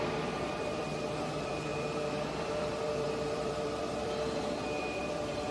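Steady machinery noise in a forge shop hall: an even hiss and hum with a couple of faint steady whining tones. It cuts off abruptly near the end.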